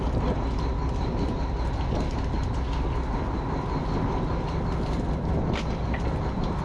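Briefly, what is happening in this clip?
Fishing boat's engine running steadily at sea, a continuous low drone.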